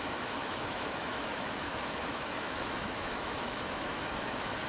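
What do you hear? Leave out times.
Waterfall pouring into a plunge pool: a steady, loud rush of falling water.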